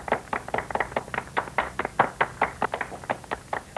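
Hand clapping by a small group, sharp separate claps at an uneven pace of about six a second.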